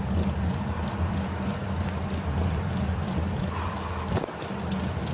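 Steady low rumble of road noise, with a single sharp click about four and a half seconds in.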